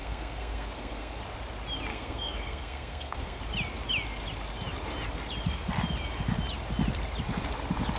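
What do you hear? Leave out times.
Hoofbeats of a Dutch Harness Horse mare trotting and cantering loose on sand footing.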